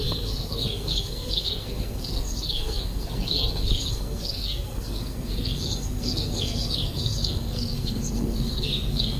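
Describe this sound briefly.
Dawn chorus: many songbirds singing at once, a continuous tangle of high chirps and trills, over a steady low rumble of wind on the microphone.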